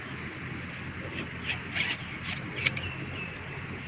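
A few short, high bird chirps about a second to three seconds in, and a brief thin whistle just after, over a steady low outdoor rumble.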